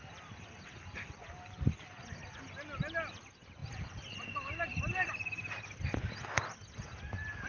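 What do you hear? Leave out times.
People's voices calling out across an open field, heard in short scattered bursts.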